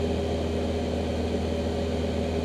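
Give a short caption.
Single-engine piston airplane in flight, its engine and propeller droning steadily as heard on board.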